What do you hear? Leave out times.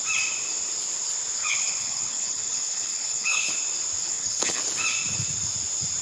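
Forest ambience: a steady, high-pitched insect chorus of crickets or cicadas.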